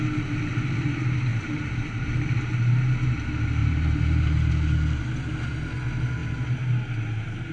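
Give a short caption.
Heavy diesel machinery running: a wheel loader's engine close by and a 540 hp Bandit Beast 3680 horizontal grinder grinding sawmill offcuts into chips.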